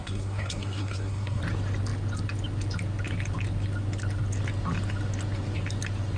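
An elderly cat eating wet food from a ceramic bowl: irregular wet clicks and smacks of chewing and licking, over a steady low hum.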